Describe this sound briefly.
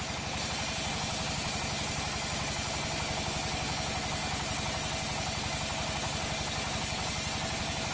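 Band sawmill running with its blade cutting through a hard jamblang (Syzygium cumini) log, a steady machine drone with a high hiss.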